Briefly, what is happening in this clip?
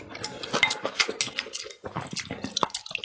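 Close-miked eating of noodles in soup: slurping the noodles in and wet chewing.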